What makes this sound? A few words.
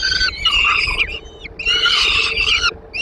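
peregrine falcon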